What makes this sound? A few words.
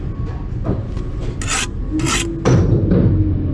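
tool scraping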